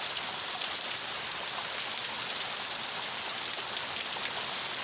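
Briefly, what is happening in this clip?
Heavy rain pouring steadily onto palm fronds: an even hiss that never lets up.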